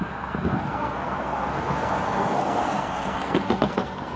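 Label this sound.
wind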